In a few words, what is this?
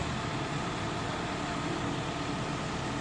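excavator engine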